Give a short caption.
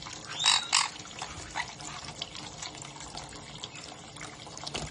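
Kitchen tap running steadily into a shallow bowl of water with sun conures bathing in it. A few short sharp sounds stand out.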